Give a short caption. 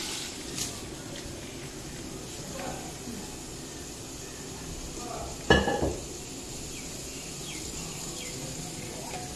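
Hot tempering of mustard seeds, dried red chillies and curry leaves in oil sizzling as cooked dal is poured over it.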